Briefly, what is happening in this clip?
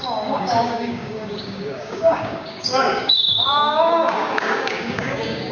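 Basketball game in a gym: the ball bouncing sharply and often on the hardwood floor, mixed with players' voices and calls, all echoing in the large hall.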